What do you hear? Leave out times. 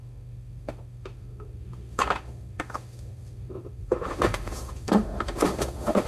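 Hard plastic clicks and knocks from a robot vacuum's battery pack and its wire connector being handled with gloved hands.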